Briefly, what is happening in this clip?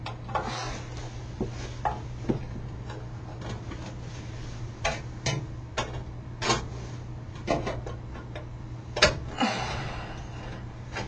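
Scattered clicks and taps of screws and metal parts being handled as a part is unscrewed and taken off the top of a Pyrotronics System 3 fire alarm control panel.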